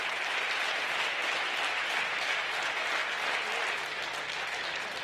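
Spectators applauding steadily, easing off slightly in the last second or so, with a single sharp knock right at the end.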